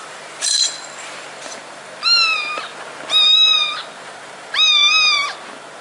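Young kitten meowing: three high-pitched meows about a second apart, after a short sharp squeak about half a second in.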